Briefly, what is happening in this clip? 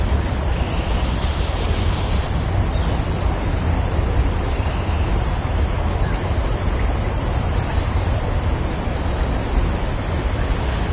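Tropical rainforest insect chorus: a steady high-pitched buzz of many insects.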